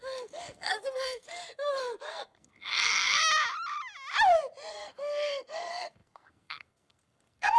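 A woman crying and wailing in a string of short sobbing cries, with a louder scream about two and a half seconds in; the cries stop about five and a half seconds in.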